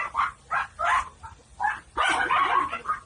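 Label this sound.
dog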